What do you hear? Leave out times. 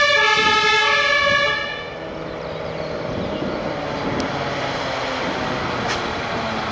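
German fire engine's two-tone siren sounding its alternating high-low pattern as the truck approaches and passes.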